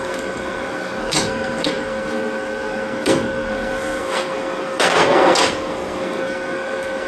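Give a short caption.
Steel parts knocking and clanking as they are set down and clamped.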